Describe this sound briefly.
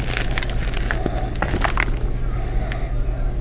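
Blocks of gym chalk being crushed and crumbled by hand: irregular sharp cracks and crunches with soft crumbling between them. A steady low hum runs underneath.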